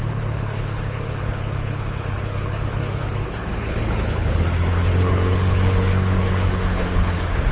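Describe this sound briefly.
Honda Click i scooter's single-cylinder engine running under way.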